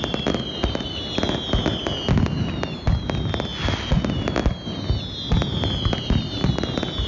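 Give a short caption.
Pirotecnia Ferrández aerial fireworks display: shells launching and bursting in rapid, continuous succession, a steady barrage of bangs and crackling, with repeated whistles that fall in pitch.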